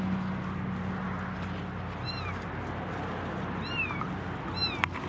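A tiny kitten crying in distress: four short, high-pitched meows spaced a second or two apart, over a steady low hum. Two sharp clicks near the end.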